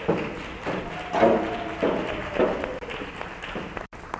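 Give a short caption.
Footsteps of one person walking across a stage, a few faint, evenly spaced steps echoing in a large, empty gymnasium.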